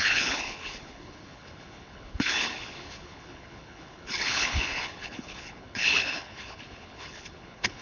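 A metal digging blade scraping and chopping into dry, crumbly soil, in four separate strokes a second or two apart, with a sharp click near the end.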